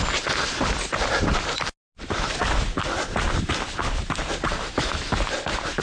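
Running footsteps of Hoka Speedgoat 5 trail shoes on a dirt track, an even stride of about three footfalls a second. The sound cuts out briefly about one and a half seconds in.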